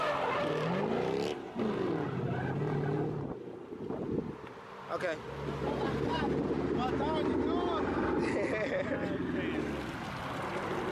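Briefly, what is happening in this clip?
Chevrolet Camaro doing donuts: the engine revs up and down over and over while the rear tyres squeal, spinning on asphalt.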